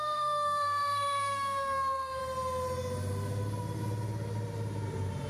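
Fire engine siren wailing: one long tone gliding slowly down in pitch. The truck's engine rumble grows louder about halfway through as it drives past.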